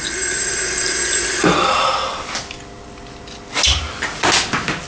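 Running bathroom tap that stops with a sharp knock about a third of the way in, followed by two sharp knocks about half a second apart near the end.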